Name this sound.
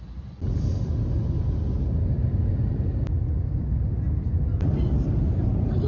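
airplane cabin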